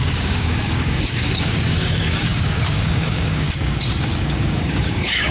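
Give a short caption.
Metal spatula scraping and clinking against a steel wok while greens and meat are stir-fried, with the food sizzling.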